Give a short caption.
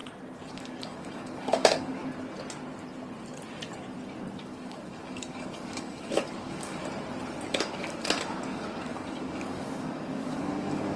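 A Doberman licking and gnawing at a whole raw chicken: wet, sloppy mouth sounds with scattered sharp clicks and snaps from her jaws, over a steady low hum.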